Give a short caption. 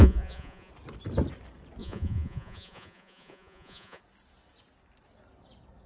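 Car doors of a BYD Seagull being opened and shut.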